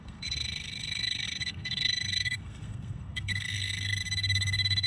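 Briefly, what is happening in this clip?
Handheld metal-detector pinpointer buzzing as its tip is worked into the soil of a dig hole, sounding on a small buried target. A high, slightly warbling tone comes in several on-off bursts.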